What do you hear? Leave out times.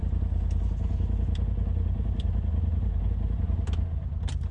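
Polaris RZR side-by-side engine idling with a steady, unchanging drone, and a few light clicks and knocks over it.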